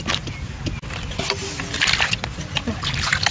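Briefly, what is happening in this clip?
Water splashing and sloshing in a plastic basin as hands wash eels in it, with many short splashes and knocks.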